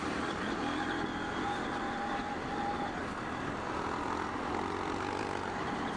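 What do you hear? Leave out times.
Parallel-twin adventure motorcycle ridden along a dirt track, its engine running steadily with no change in throttle.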